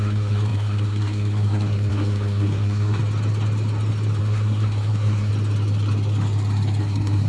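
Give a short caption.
New Holland 3790 combine harvester running while cutting wheat.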